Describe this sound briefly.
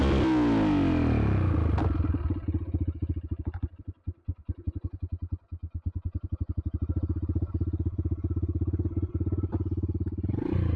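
Dirt bike engine just started and revved hard several times.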